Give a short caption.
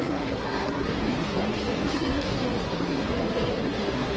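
Freight train cars rolling past close by: a steady loud clatter of steel wheels on rail, with short high-pitched wheel squeals coming and going.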